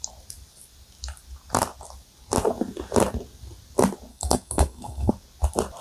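Close-miked eating sounds of ice cream cake: a quick series of sharp wet mouth clicks and smacks, starting about one and a half seconds in.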